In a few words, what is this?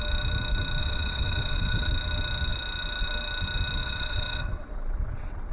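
level-crossing bell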